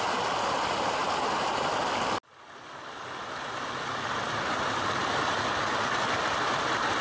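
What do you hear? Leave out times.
Shallow mountain stream running over rocks, a steady babble of water.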